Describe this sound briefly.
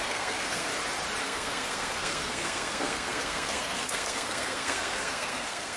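Light rain falling steadily.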